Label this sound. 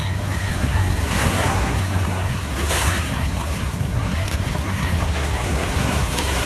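lake waves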